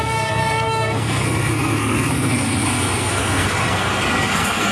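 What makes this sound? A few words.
passenger train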